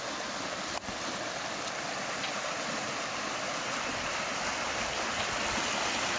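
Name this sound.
stream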